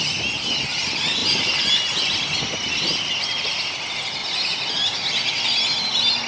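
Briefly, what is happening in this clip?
A dense, steady chorus of many birds calling at once: a continuous high chatter of overlapping chirps and squeals.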